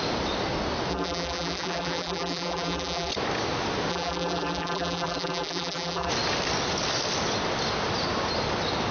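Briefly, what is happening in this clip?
Steady outdoor background noise with small birds chirping faintly, and scattered sharp clicks and taps, a few close together, as the sections of takedown atlatl darts are handled and fitted together.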